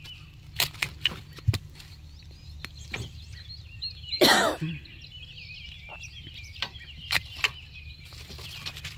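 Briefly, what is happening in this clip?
Pruning shears snipping tomato suckers and leaves: scattered sharp clicks and rustling of foliage.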